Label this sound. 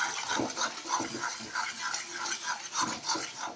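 stirring spatula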